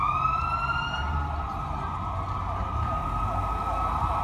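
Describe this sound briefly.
Several police car sirens sounding at once, their wails sweeping up and down in pitch and overlapping.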